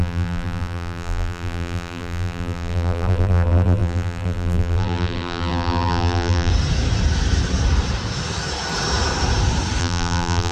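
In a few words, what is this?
jet engine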